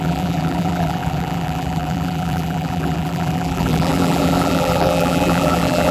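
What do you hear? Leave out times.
JCB 3DX backhoe loader's diesel engine running under load as the machine tries to work itself out of deep mud.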